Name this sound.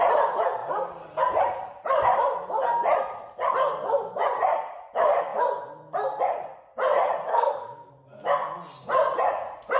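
dog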